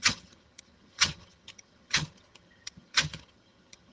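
Ferro rod struck repeatedly with a scraper: five sharp scrapes, about one a second. The strikes do not light the tinder.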